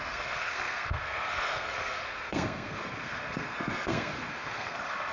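Aerial firework shells bursting: a low thud about half a second in, then two loud sharp bangs about two and three and a half seconds in, with a few smaller pops between them, over a steady background hiss.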